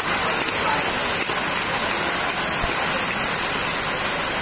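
Heavy rain falling steadily, a dense even hiss, with a single soft thump about three seconds in.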